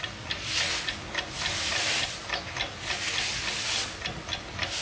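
Mechanical wind-up alarm clock ticking quickly and evenly. Bursts of bed linen rustling come and go as the bedding is smoothed and shaken.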